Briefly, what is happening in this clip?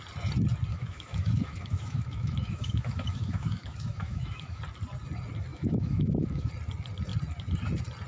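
Wind buffeting the microphone of a camera moving with a bicycle, a low irregular rumble that rises and falls in gusts, under a faint steady whine.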